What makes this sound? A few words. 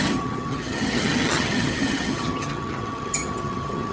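sewing machine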